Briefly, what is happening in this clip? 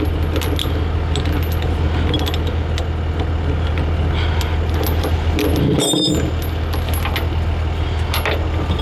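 Steel tie-down chain links clinking and rattling in irregular clicks as the chain is pulled through and hooked up to a binder, over a steady low hum like an idling engine.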